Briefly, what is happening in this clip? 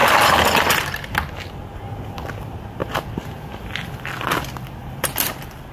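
Cordless impact wrench undoing wheel bolts.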